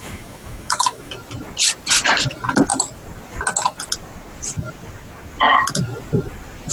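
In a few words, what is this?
clicks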